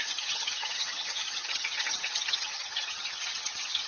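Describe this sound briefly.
A whole pompano pan-frying in shallow hot oil: a steady sizzle with scattered crackling pops.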